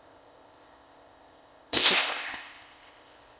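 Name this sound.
rifle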